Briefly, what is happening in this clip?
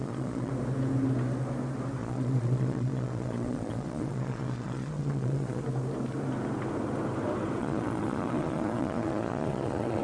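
Vintage propeller aircraft droning overhead.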